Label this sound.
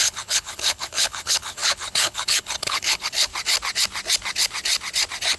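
knife scraping wood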